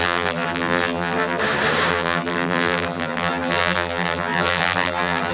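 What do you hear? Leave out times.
Small motorcycle engine revving loudly through an open exhaust, its pitch rising and falling as the throttle is worked.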